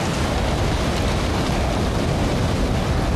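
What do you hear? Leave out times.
Heavy rain in a downpour, a loud steady hiss that starts suddenly.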